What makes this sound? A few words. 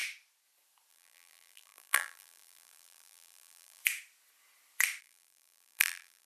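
clicks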